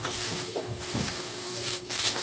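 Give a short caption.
Bubble wrap crinkling and rustling as it is pulled off a cardboard box, in uneven bursts.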